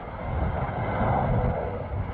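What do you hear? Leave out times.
Landing jet airliner passing on approach.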